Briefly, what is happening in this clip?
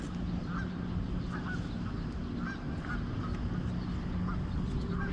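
Geese honking.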